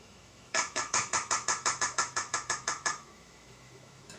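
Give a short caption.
Metal wire whisk clinking rapidly as cookie dough is knocked and scraped off it over a stainless steel bowl.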